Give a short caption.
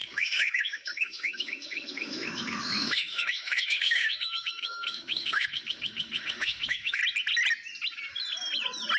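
Several songbirds singing at once.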